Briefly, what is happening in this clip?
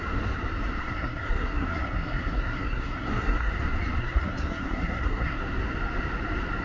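Type 223 electric train running at a steady speed, heard from inside near the conductor's cab: a steady low rumble with a steady high whine that holds one pitch.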